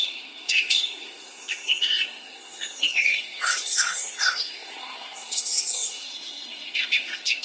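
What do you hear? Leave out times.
Several songbirds singing at once, with quick overlapping chirps, trills and whistles.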